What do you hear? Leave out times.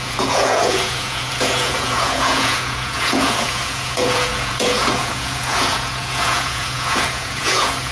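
Metal ladle scraping and knocking against a metal kadhai as boiled penne is stirred and tossed through a sizzling tomato masala.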